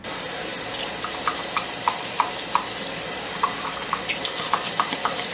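Tap water running over a washing machine's drain pump filter as it is rinsed, with splashes and drips plinking through the flow. The water comes on suddenly just after the start and is shut off shortly before the end.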